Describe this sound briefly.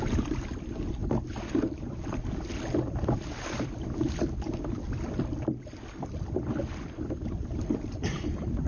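Small waves slapping and splashing irregularly against a plastic fishing kayak's hull, over a steady rush of wind on the microphone.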